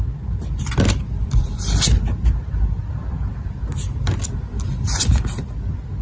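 Thick, matte tarot cards sliding and rustling against one another as they are handled and flipped, in several short, faint strokes, the strongest about four and a half seconds in.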